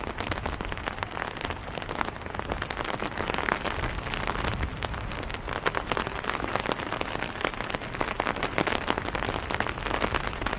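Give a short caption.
Steady rain pattering on wet paving stones, made up of countless small drop taps.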